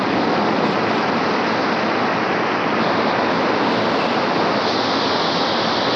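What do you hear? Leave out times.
Steelworks blast furnace noise.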